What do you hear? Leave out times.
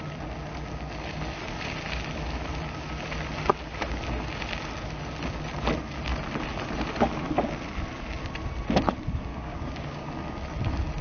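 Electric wheelchair driving uphill: a steady motor hum and faint whine under tyre rolling noise, with scattered sharp knocks as it rolls over bumps in the path.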